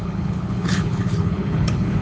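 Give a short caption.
Metal spatulas scraping and clinking on a steel ice-cream cold plate as rolled ice cream is scraped up, with scattered sharp clicks over a steady low hum.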